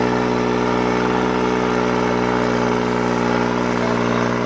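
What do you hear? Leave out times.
New Holland 3630 tractor's three-cylinder diesel engine running steadily under load while pulling a disc harrow through dry soil.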